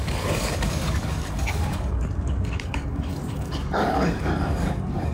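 Shiba Inu puppies playing, with faint small scuffles and a brief puppy vocal sound about four seconds in.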